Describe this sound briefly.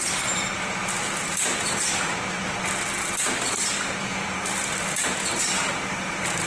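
Vertical form-fill-seal pouch packing machine running.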